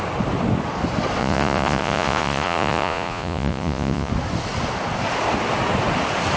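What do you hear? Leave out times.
Surf breaking and washing up a sandy beach.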